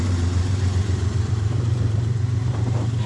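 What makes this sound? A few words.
train locomotive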